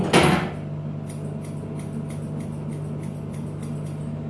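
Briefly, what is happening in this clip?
Steady low hum in a small room, with scattered light ticks and a few clicks and clinks of metal dog-grooming tools, a comb and scissors, being handled.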